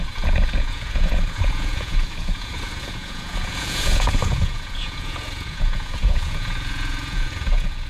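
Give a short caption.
Royal Enfield Himalayan's single-cylinder engine running as the bike rides over a rough, rocky dirt track.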